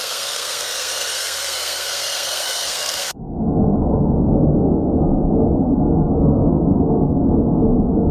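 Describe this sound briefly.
Circular saw running.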